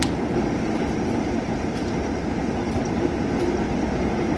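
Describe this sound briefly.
Thunderstorm rain falling steadily and heavily in a dense, even rush, with a few faint sharp ticks of drops.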